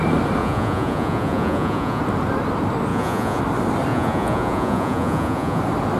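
Steady outdoor background noise with no distinct events, mostly low and even. A single high, steady whistle-like tone fades out in the first half second.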